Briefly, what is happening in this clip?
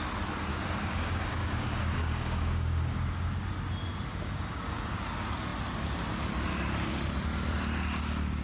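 Road traffic on a multi-lane road: cars and motorcycles passing one after another. Steady engine and tyre noise swells each time a vehicle goes by close.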